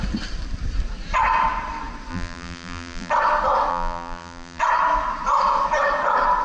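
Dog barking in a large indoor arena, the barks echoing: one bark about a second in, then a quicker run of barks from about halfway on.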